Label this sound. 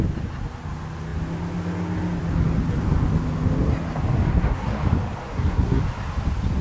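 wind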